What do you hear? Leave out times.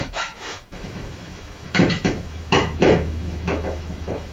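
Irregular clicks and knocks of hand work with clamps and tools along the edge of a wooden boat hull.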